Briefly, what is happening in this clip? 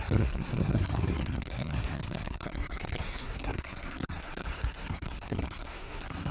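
Wind buffeting the microphone over the running engine and road noise of a motorcycle at road speed.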